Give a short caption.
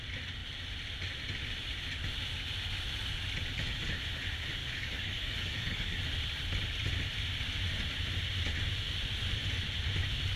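Bobsled running down an ice track.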